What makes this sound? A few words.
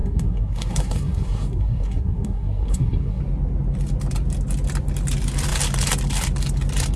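plastic wrapper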